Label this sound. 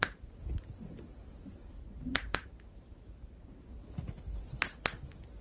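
light switch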